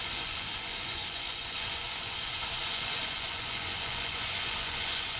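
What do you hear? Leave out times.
Steady rush of wind over the microphone of a camera on an inline-four sportbike riding at speed, with the engine running underneath.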